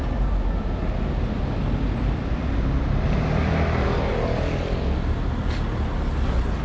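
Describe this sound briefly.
City street traffic: cars and other vehicles driving along an urban avenue in a continuous low hum.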